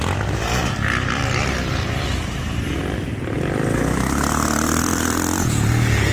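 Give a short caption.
Motocross dirt bike engines racing round the track, revving up and falling back again and again as the bikes accelerate and shift through the corner.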